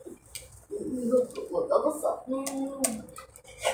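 A person's voice in short low sounds without clear words, with a few sharp clicks, the loudest near the end.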